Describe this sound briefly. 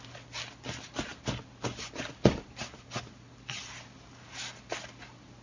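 Silicone spatula stirring and scraping melting marshmallows around a nonstick frying pan in quick, irregular strokes, with two sharper knocks.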